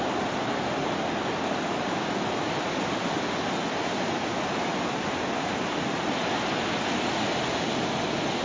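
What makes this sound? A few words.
ocean waves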